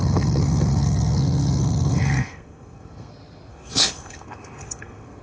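Black Shiba Inu growling steadily, a low, rapidly pulsing growl that stops abruptly about two seconds in; it is a playful, demanding growl, not an angry one. A single short, sharp noise follows about three and a half seconds in.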